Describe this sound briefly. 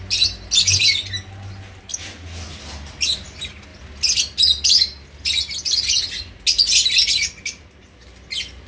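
A flock of lovebirds chattering.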